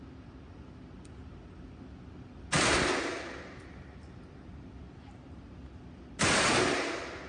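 Two gunshots about three and a half seconds apart, each a sharp crack followed by a long echo dying away inside the enclosed indoor range.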